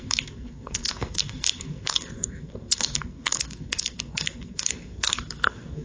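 Gum being chewed right at a foam-covered microphone: a run of sharp mouth clicks and smacks, unevenly spaced, about three a second.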